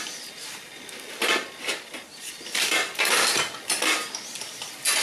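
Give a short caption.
Metal nuts and washers clinking and scraping as they are handled and fitted onto bolts through wooden jack-stand blocks, in irregular short bursts.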